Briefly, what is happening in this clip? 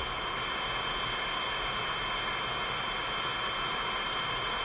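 Steady flight-deck noise of a C-5 Galaxy in cruise: airflow hiss over the cockpit with the even whine of its turbofan engines, unchanging throughout.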